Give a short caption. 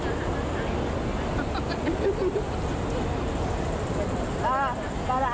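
A steady low rumble of city traffic runs throughout.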